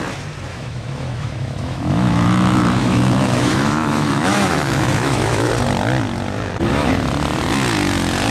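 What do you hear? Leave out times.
Motocross dirt bike engines revving hard, their pitch rising and falling with throttle and gear changes. The sound breaks off suddenly a few times as one passage gives way to the next.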